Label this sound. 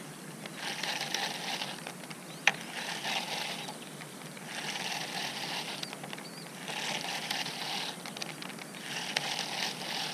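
fishing reel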